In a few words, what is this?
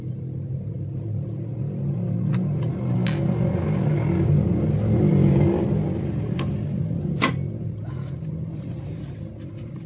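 vehicle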